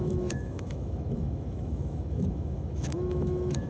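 Car cabin noise while driving, with the windscreen washer pump whining briefly twice, near the start and again about three seconds in, each ending with a click, as washer fluid is sprayed onto the rear window.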